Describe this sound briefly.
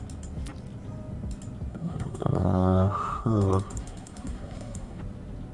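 Computer keyboard keys clicking in quick, irregular presses, used to spin an online slot.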